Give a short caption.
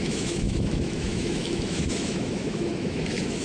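Steady rush of water pouring through a weir's sluice gate.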